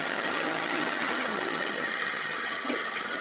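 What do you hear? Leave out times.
Model railway trains running: small electric locomotive motors whirring and wheels rattling along the track.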